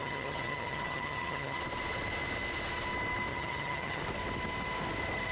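UH-60 Black Hawk helicopter running steadily: a constant heavy drone with a steady high-pitched whine over it.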